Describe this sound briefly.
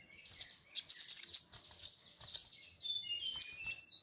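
Caged male olive-backed sunbird (sogon) singing loudly in long bursts of very fast, high-pitched trills broken by short falling notes, with a couple of brief pauses.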